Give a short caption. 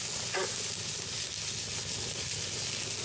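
Chicken pieces sizzling and crackling on a wire grill grate over hot coals, with a steady hiss and many small pops of spitting fat.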